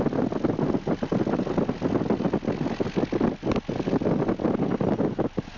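Van's RV-7A's piston engine and propeller running at taxi power, heard inside the cockpit as a loud, choppy rumble. A sharp click comes about three and a half seconds in.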